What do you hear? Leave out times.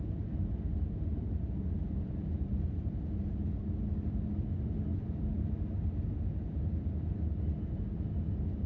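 Boeing 737-400 with CFM56-3 turbofan engines, giving a steady low rumble that neither rises nor falls.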